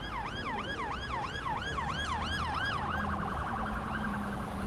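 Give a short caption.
Emergency-vehicle siren in a fast yelp.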